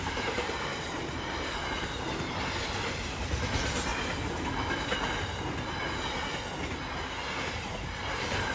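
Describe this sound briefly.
Freight train wagons rolling steadily past, their wheels clicking rhythmically over the rail joints.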